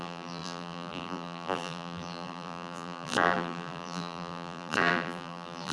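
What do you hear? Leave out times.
A large kitchen knife cutting tomatoes on a wooden chopping board.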